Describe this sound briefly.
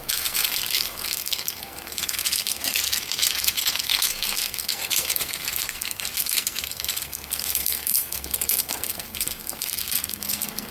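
3D-printed plastic Hoberman sphere pieces being handled and pushed together: a steady run of small clicks and rattles.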